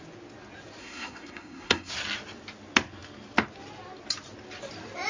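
A long kitchen knife chopping through reef cod and knocking on a wooden cutting board, three sharp knocks spaced about a second apart. A short pitched call, a voice or animal, rises and falls near the end.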